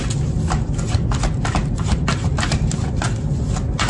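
A deck of tarot cards being shuffled by hand: a quick, irregular run of soft card clicks and flicks.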